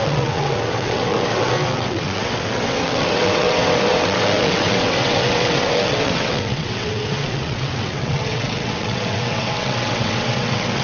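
Engines of several full-size demolition derby cars running and revving together, a steady loud mix of engine noise with pitches rising and falling.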